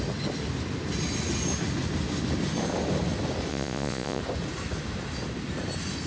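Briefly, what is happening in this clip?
Florida East Coast freight train rolling past on a curve: a steady rumble of wheels on rail, broken by repeated high-pitched wheel squeal.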